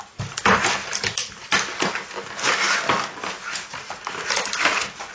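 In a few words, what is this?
cardboard box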